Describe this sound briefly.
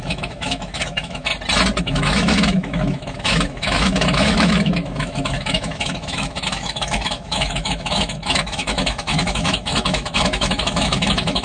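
Twin rebuilt marine engines of a 38-foot Donzi ZRC running on the trailer on a hose flush, their water-cooled exhausts spitting water out of the transom tips, with a few louder surges of revving.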